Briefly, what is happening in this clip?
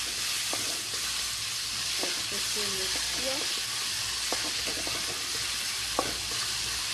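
Garlic and red tomato paste sizzling in hot oil in a metal kadai as a wooden spatula stirs it, with scattered clicks and scrapes of the spatula against the pan.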